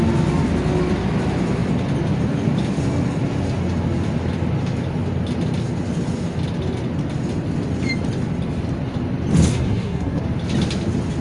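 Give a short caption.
Interior running noise of a city bus in traffic: a steady low engine and road rumble.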